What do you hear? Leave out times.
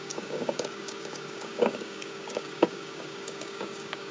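Hands working a hot glue gun and fitting a metal faceplate to a wood-and-resin blank: scattered clicks and taps, with bouts of rubbing and squishing.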